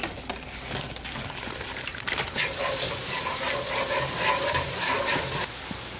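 Small drops of pancake batter deep-frying in hot oil: a steady sizzle full of fine crackling, dropping off somewhat near the end.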